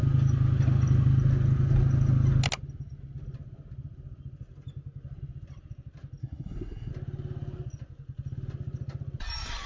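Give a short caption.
Small motorcycle engine of a motor tricycle running steadily under way, heard from inside the passenger cab.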